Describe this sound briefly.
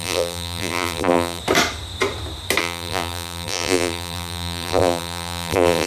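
Irregular light clicks and taps of hard plastic and a screwdriver as the front plastic cover of an EV battery module is prised loose.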